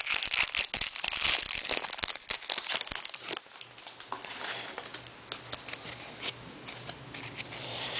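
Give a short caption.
Crinkling and tearing of a Bowman Draft Picks & Stars basketball card pack's foil wrapper as it is opened and crumpled.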